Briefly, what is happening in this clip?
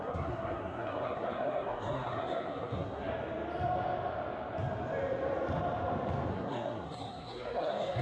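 A basketball bouncing on a hardwood gym floor.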